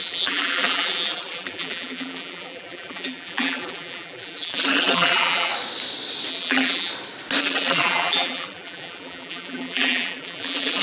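Ball-peen hammer striking a set hammer held on a hot iron chain link on an anvil, forging a scarf set-down for a forge weld. About eight sharp metal-on-metal blows at irregular intervals, a second or more apart, the heavier ones with a brief ring.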